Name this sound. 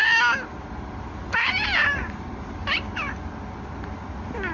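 cat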